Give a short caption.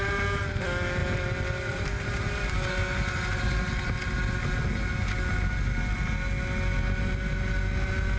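Honda CR125 two-stroke shifter kart engine heard onboard, revving up through the gears.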